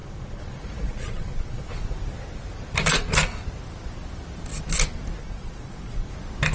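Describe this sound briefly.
A 1930s folding camera being worked by hand: a series of sharp mechanical clicks, several in close pairs, with quiet gaps between.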